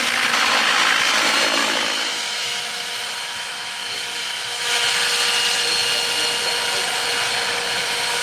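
Radio-controlled model helicopter flying, its rotors whirring with a steady high whine. The sound is loudest about a second in, drops off around two seconds in, and comes back up about five seconds in as the helicopter hovers close.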